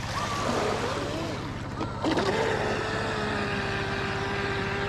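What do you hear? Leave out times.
Radio-controlled speedboat running fast across the water, its motor whine over the hiss of its wake.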